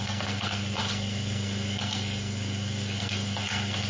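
Keys of a pocket calculator being pressed: a dozen or so light, irregular clicks as a sum is keyed in. Under them runs a steady low electrical hum.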